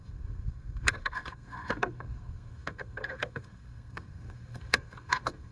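Irregular clicks and knocks of a car's intake ducting and fittings being handled and worked by hand, over a steady low rumble.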